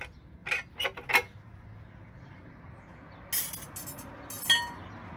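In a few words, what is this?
rebar bender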